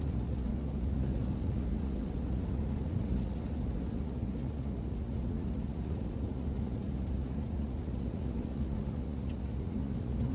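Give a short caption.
Steady low rumble of a car driving on a rain-soaked highway, heard from inside the cabin: engine and tyres on the wet road, with rain on the car.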